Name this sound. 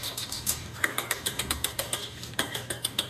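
puppy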